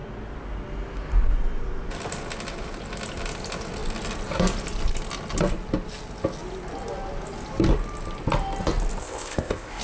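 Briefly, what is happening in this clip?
Kitchen tap water running into a stainless-steel sink while hands rinse raw beef rib strips in a tray, with splashing and scattered knocks of meat against the tray.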